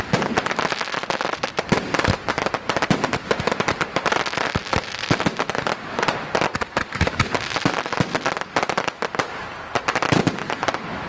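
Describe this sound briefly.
Aerial fireworks display: a dense, unbroken run of sharp bangs and crackling from bursting shells, one report overlapping the next.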